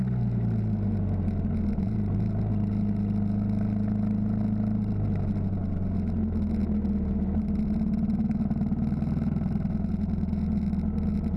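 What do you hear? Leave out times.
Yamaha XT 600's single-cylinder four-stroke engine running under way, with the rider's own bike close to the microphone.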